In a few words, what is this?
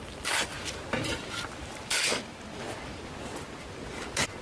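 knocking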